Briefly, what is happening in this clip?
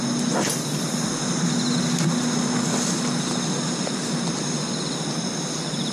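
Night insect chorus: steady high-pitched trilling in several layers.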